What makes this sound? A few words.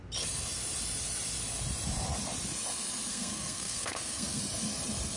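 aerosol spray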